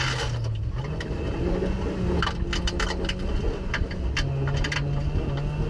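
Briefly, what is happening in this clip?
Onboard sound of a Mazda MX-5 race car's four-cylinder engine at racing speed, its pitch climbing through the revs and dropping again several times, over steady road and wind noise.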